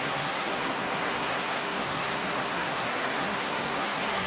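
Shallow stream water rushing steadily down a smooth bedrock slab in a small cascade.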